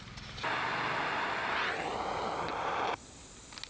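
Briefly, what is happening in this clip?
Camp gear being set up by hand: a series of sharp knocks and clinks, among them a hatchet striking the top of a metal stake to drive it into the ground.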